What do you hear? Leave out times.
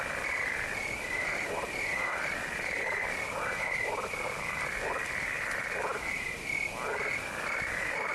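Pond chorus of many frogs calling, their overlapping calls each falling in pitch, over a steady pulsing cricket chirp.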